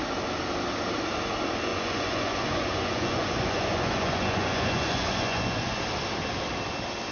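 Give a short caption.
Twin jet engines of a Boeing 777 airliner running at low power as it taxis.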